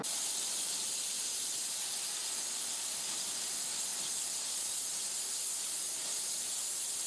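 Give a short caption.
Metal tool hammering on the steel firebox plate of a steam locomotive boiler: a quick run of sharp, ringing blows, a short pause.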